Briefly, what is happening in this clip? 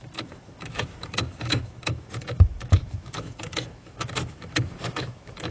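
Screwdriver working T15 Torx screws loose in a VW Golf 7 steering wheel.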